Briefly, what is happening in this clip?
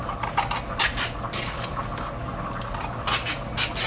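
Butternut squash being peeled by hand: quick, irregular scraping strokes of a blade along its tough skin.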